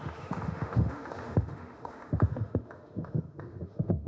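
Irregular knocks and footsteps, a few a second, from people moving about and getting up in a hall.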